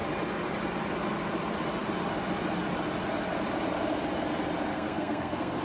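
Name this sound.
combine harvester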